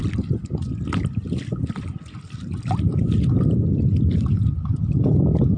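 A dog's paws splashing as it wades through shallow water, over a dense low rumble that becomes louder and steadier about halfway through.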